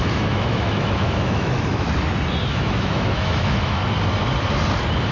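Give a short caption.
A steady rush of wind on the camera microphone of a moving motorcycle, with road and engine noise underneath.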